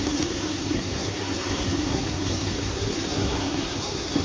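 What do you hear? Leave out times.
Gram-flour cheela batter frying in a non-stick pan: a low, steady sizzle.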